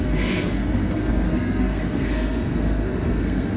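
Steady road and engine rumble heard inside the cabin of a car driving at speed.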